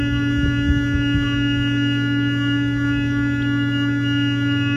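Small phone-type vibration motor on a plastic gold-finishing table, running with a steady buzzing hum, with faint swishes of a brush in the shallow water on the table.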